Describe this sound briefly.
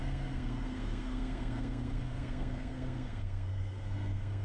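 School bus's Navistar VT365 V8 diesel idling while stopped.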